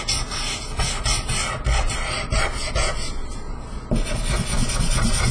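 Copic alcohol marker's chisel tip rubbing over paper in repeated colouring strokes, a scratchy rasp with a short lull a little past three seconds in.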